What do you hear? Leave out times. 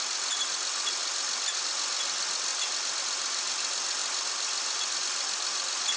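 2004 Honda Accord 3.0 V6 engine running, with a steady, rapid ticking over it from the engine bay. This abnormal noise was traced to a failing water pump.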